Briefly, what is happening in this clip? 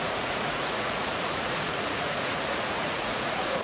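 Kouangsi waterfall: a steady, even rush of water cascading into a pool.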